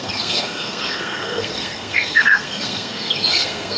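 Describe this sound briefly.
Red-vented bulbul calling.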